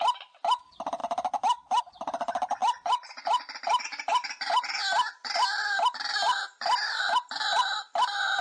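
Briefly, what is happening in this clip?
White-breasted waterhen lure call.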